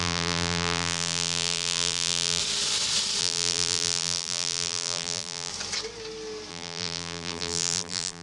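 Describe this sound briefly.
Excavator's engine and hydraulics running under load while its hydraulic rotating brush sweeps loose soil.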